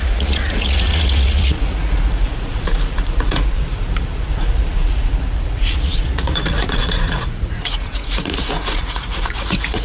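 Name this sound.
brush scrubbing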